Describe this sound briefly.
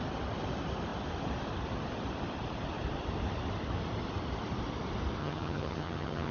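Waterfall and river rapids rushing steadily, a continuous even roar of falling white water.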